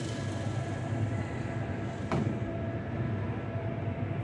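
Steady mechanical hum and rumble, with one sharp knock a little past halfway.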